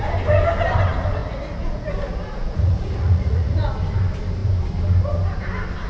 Ascolto il tuo cuore, città, I listen to your heart, city. Several chapters **SCROLL DOWN FOR ALL RECORDINGS** - Easter Monday afternoon with laughing students in the time of COVID19: Soundscape.
"Easter Monday afternoon with laughing students in the time of COVID19": Soundscape.
Chapter CLXVI of Ascolto il tuo cuore, città. I listen to your heart, city
Monday, April 5th, 2021. Fixed position on an internal terrace at San Salvario district Turin, One year and twenty-six days after emergency disposition due to the epidemic of COVID19.
Start at 3:58 p.m. end at 4:23 p.m. duration of recording 25’00”
Piemonte, Italia